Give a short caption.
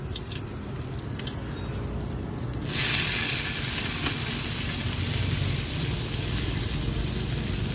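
Green vegetables stir-frying in a hot steel wok, with a metal spatula clinking on the wok. A few clanks of the spatula come first.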